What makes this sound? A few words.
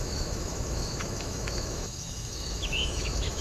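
songbird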